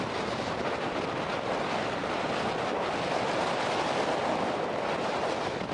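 Strong wind buffeting the microphone over rough surf breaking on the shore, a loud, steady rush that swells a little in the middle.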